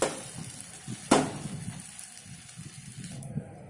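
Paniyaram batter sizzling in ghee in the cups of a kuzhi paniyaram pan, the hiss fading out about three and a half seconds in. Two sharp knocks about a second apart near the start, the second the loudest.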